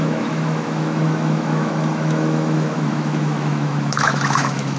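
A small bass is dropped back into a pond and lands with a brief splash about four seconds in. A steady low hum runs underneath.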